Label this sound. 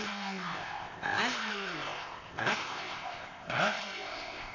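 motorcycle exhaust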